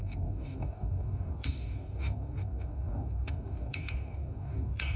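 Light clicks and small taps of a screwdriver tip and plastic connector catches as wires are unclipped from a Makita DHS680 cordless circular saw's trigger switch. Two sharper clicks stand out, about one and a half seconds in and near the end, over a low steady hum.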